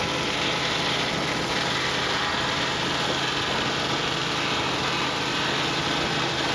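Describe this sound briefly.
Portable sawmill's 27 hp twin-cylinder Kohler petrol engine running steadily under load while the blade saws through a log of cypress macrocarpa.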